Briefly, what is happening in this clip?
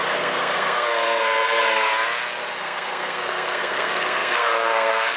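Chaff cutter running on its 170F single-cylinder air-cooled petrol engine, chopping dry straw as it is fed into the hopper: a loud, steady engine note under a dense rushing, crackling din.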